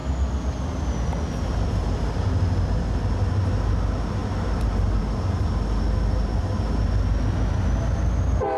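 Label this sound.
horn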